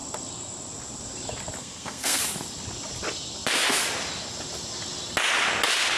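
Four sharp explosive bangs, the last two about half a second apart, each trailing off in an echo that dies away over about a second.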